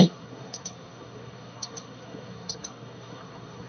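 Three pairs of faint, sharp clicks about a second apart, each pair a quick press and release, from clicking at a computer.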